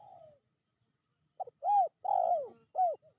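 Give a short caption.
Spotted dove (tekukur) cooing.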